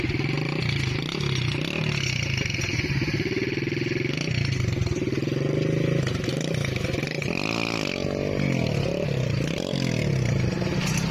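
Honda 70cc motorcycle's single-cylinder four-stroke engine running steadily, with a rise and fall in pitch about eight seconds in as it is revved, while the bike is ridden off.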